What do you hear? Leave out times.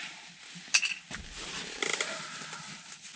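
Handling noise of a large plastic water bottle and winter clothing: rustling, crinkling plastic and scattered clicks and taps.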